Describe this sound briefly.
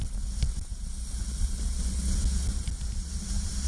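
Racing kart at speed heard from an onboard camera: a low engine drone under heavy wind rush over the microphone.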